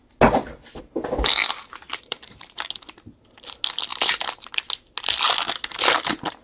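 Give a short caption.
Gloved hands handling a 2017 Panini Prizm football hobby box and its foil card packs: irregular crinkling, rustling and tearing of wrapper foil and cardboard, with three knocks as things are set down.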